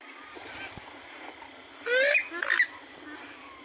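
Bird calls in a reedy wetland: two loud calls about two seconds in, each rising slightly in pitch, with fainter calls around them.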